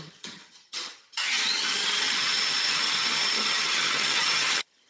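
Canister wet-and-dry shop vacuum switched on about one and a half seconds in, its motor whine rising to a steady high pitch as it runs, then switched off abruptly near the end. A few short knocks come first.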